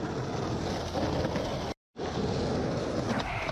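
Skateboard wheels rolling over rough concrete, a steady low rumble that cuts out for a moment a little past halfway. Near the end come a few sharp clacks as the board is popped up toward a concrete ledge.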